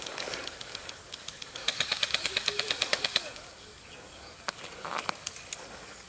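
Airsoft electric rifle firing one full-auto burst of about fifteen rapid shots, roughly ten a second, about one and a half seconds in; a couple of faint single clicks follow later.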